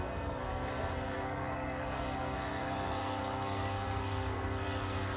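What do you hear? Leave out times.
Paramotor (powered paraglider) engine and propeller droning overhead as a steady, many-toned hum.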